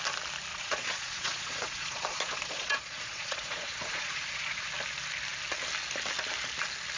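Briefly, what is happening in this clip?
Clams and mussels frying in a hot enamel wok, a steady sizzle with frequent sharp clicks as a wooden spatula stirs the shells against each other and the pan.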